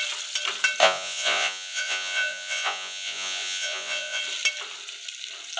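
Sliced onions, garlic and dried red chillies sizzling in hot refined oil in a metal pot, stirred with a metal spatula that scrapes and clinks against the pot again and again.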